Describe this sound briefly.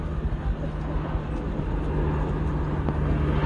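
Four turboprop engines of a Lockheed P-3 Orion patrol plane on low final approach, a steady propeller drone that grows louder as the aircraft comes nearer.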